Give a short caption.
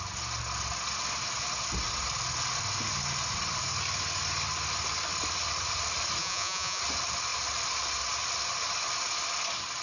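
Toy track set running.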